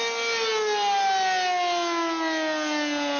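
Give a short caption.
ACA P-15 rotating outdoor warning siren sounding the Attack signal.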